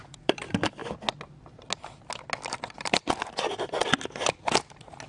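Handling noise from a handheld camera being carried along: irregular sharp clicks, taps and rustles, densest from about one and a half seconds in.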